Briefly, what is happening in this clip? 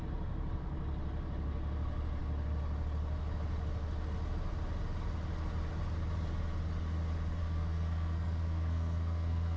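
Caterpillar 3406B inline-six turbo diesel of a cabover semi running steadily under load, heard from inside the cab.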